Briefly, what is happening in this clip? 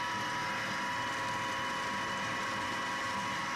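An 18.5 kW Tesla-type bladeless disc sand pump (five discs, 20 mm gaps) running steadily under load with a high multi-tone whine, over the hiss of sandy water pouring from its outlet hose into a steel barrel.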